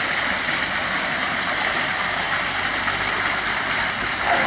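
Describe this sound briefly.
Water spilling off the ledge of an artificial rock waterfall into a shallow pool, a steady splashing.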